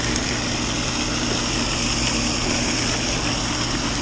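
Steady rushing water with a constant low hum, typical of a pond fountain aerator running.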